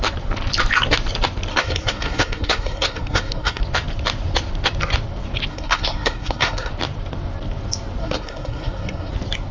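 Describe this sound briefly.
Sea grapes being chewed: a rapid, irregular run of crisp little pops as the beads burst in the mouth, with a few louder, longer bursts as fresh mouthfuls of strands are taken in.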